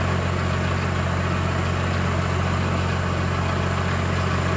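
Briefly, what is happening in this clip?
An engine running steadily at idle, a constant low hum that does not change.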